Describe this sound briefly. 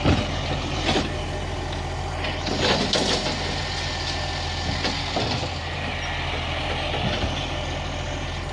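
Side-loading recycling truck running steadily while its hydraulic arm holds a bin tipped over the hopper.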